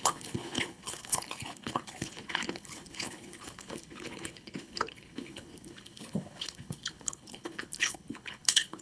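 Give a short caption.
Close-miked biting and chewing of a thick, whole seared beef steak held in the hand: meat torn off with the teeth and chewed wetly, in a dense irregular run of small clicks and crackles.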